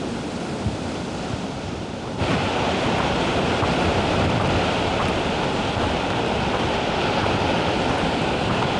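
Outdoor wind ambience: a soft steady hush, then about two and a half seconds in a sudden change to a louder, brighter steady hiss with faint scattered ticks.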